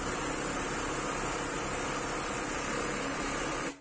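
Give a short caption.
Topshark TS-PW1 18 V cordless impact wrench, fitted with a screwdriver bit, driving a screw into a pine block: the tool runs and hammers rapidly in several long runs.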